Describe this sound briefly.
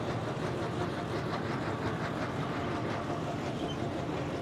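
Turbo-diesel engine of a John Deere 5405 4x4 tractor with a modified turbo and diesel pump, running hard under heavy load as it pulls ploughs through hard ground without the rpm dropping.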